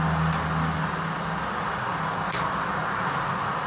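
Three small sharp clicks of metal tweezers against an opened smartphone's frame and circuit board as a tight, glued-in part is worked loose, over a low hum that fades about a second in.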